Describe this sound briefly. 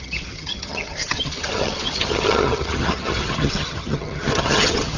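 Rustling of brush and undergrowth with a few sharp snaps, as fern shoots are reached for and picked, while small songbirds sing.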